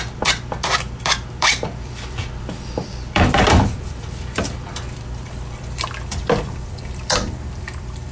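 A spoon tapping and scraping chopped onion and celery off a plastic cutting board into a stock pot of water, with a run of quick taps, then a louder clatter about three and a half seconds in and a few scattered knocks of the spoon against the pot as the vegetables are stirred in.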